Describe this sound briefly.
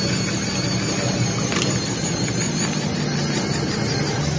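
Small DC motor of a homemade toy truck whirring steadily as the truck drives, with a few faint clicks.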